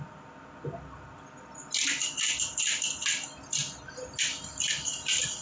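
Handheld spice grinder being twisted over a pan, giving a quick run of gritty grinding strokes, about three a second, that starts about one and a half seconds in.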